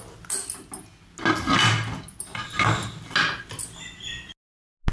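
Aluminium pressure cooker being stirred with a spatula and then its lid fitted and closed: a series of metal clanks and scrapes, about six over four seconds. The sound cuts to dead silence briefly near the end.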